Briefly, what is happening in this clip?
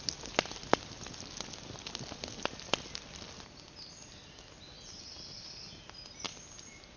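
Meat and eggs sizzling in hot fat in a pan over a campfire.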